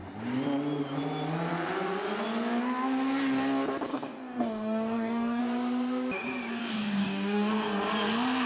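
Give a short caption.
Honda Civic rally car's four-cylinder engine at high revs, its pitch climbing and dropping again and again through gear changes and lifts for corners. Heard as several separate passes joined by abrupt cuts.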